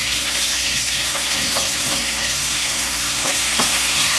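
A piece of hybrid striped bass frying in hot oil in a pan, a steady sizzle, with a few light clicks of metal tongs against the pan.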